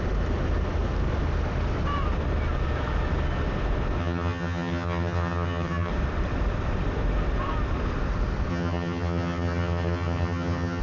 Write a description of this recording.
water flux, river gulls, dam, distant traffic